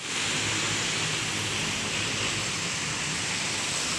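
Steady, even roar of street traffic noise with a faint low hum in it, starting abruptly as the sound begins.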